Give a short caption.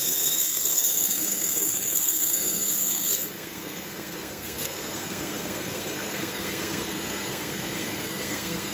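Pégas fine-cut band saw finishing a cut through wood.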